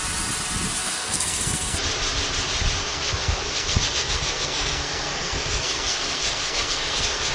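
Hand sanding with a sanding sponge on a white plastic helmet shell, rubbing back and forth in repeated strokes to smooth seam lines filled with spot putty.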